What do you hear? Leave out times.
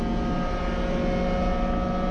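Onboard sound of a B-Spec subcompact race car's four-cylinder engine pulling hard at high revs, its pitch climbing slowly between gear changes.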